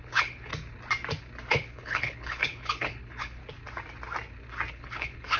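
Tarot cards being dealt face-down onto a table one after another: a quick, irregular run of light card slaps and flicks, two or three a second.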